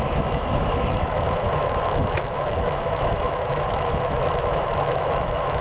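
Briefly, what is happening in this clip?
Steady rush of wind over a bike-mounted action camera's microphone, mixed with tyre and road noise from a road bike at speed on wet asphalt.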